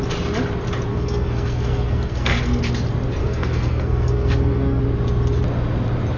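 Metal shopping cart rolling along a store floor: a steady low rumble with scattered rattling clicks.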